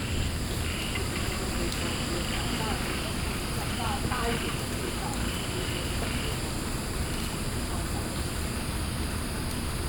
TaoMi Li., 青蛙阿婆民宿 埔里鎮 - In Bed and Breakfasts
Frog calls, In Bed and Breakfasts